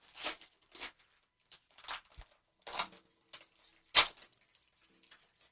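Plastic trading-card pack wrapper crinkling and tearing as it is opened and the cards handled with gloved hands: several short, separate rustles, the sharpest about three-quarters of the way through.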